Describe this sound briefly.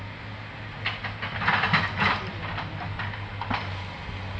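SANY excavator's diesel engine running steadily.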